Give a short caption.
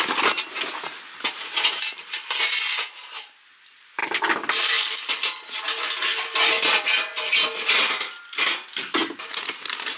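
Thin titanium panels of a Pomoly T-Brick 2.0 folding wood stove clinking, rattling and scraping against each other as the flat-packed stove is handled and unfolded into its box shape.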